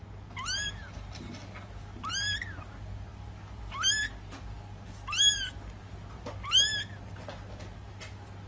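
A very young kitten meowing five times, high-pitched mews about a second and a half apart, each rising then falling in pitch.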